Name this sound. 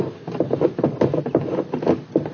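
screwdriver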